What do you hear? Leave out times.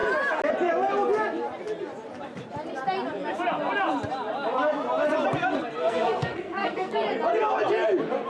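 Many spectators talking and calling out over one another close to the microphone, a steady mixed chatter of voices.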